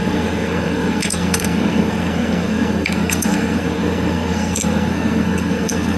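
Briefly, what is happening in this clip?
Light metallic clicks of a loose steel folding-knife blade tapping against the handle's pivot and standoff hardware: a handful of separate ticks.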